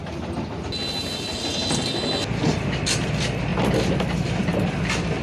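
Steady vehicle-like rumble with several knocks from about the middle on, as a cow's hooves come down a wooden truck unloading ramp.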